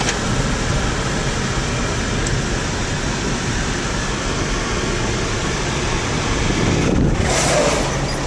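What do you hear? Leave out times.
Steady road and engine noise heard inside a moving car.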